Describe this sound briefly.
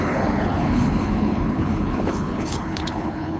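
Steady low rumble of road traffic.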